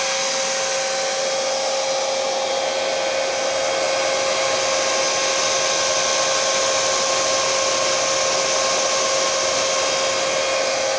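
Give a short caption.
Dell 2.1 kW server power supply powered up with two clicks, its high-speed cooling fans spinning up to full speed with a loud rising whine and rush of air.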